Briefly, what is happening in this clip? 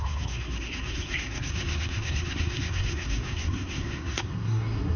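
Sandpaper on a hand-held sanding disc rubbed quickly back and forth over the top of a steel axe head, sanding the ebony handle end and its wedge flush with the eye.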